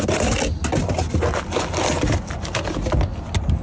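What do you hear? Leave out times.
A camshaft's cardboard box and packaging being handled and opened: irregular scraping, rustling and crinkling with scattered clicks and knocks.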